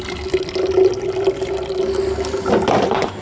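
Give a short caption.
Blended lemon juice pouring and dripping through a fine wire-mesh strainer into a container.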